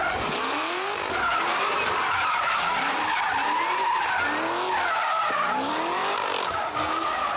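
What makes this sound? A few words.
car drifting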